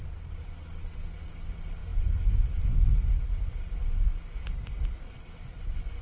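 A steady, high-pitched insect trill runs without a break, over a low rumble that swells around the middle.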